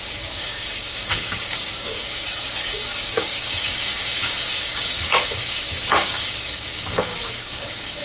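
Whiting fillets frying in a deep fryer, a steady sizzle, under a knife cutting cabbage on a wooden cutting board: five sharp knocks a second or two apart, the loudest two a little past the middle.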